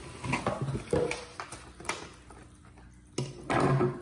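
Cardboard shipping box being opened by hand: flaps scraping and knocking, with a cluster of sharp knocks about a second in and a louder bump and rustle near the end.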